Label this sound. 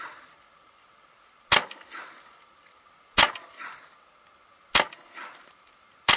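rifle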